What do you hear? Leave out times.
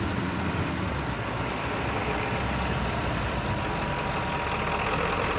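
John Deere self-propelled forage harvester chopping corn for silage, its engine and cutterhead running loud and steady with a thin steady whine, alongside a truck's engine. Engine pitch rises and falls several times.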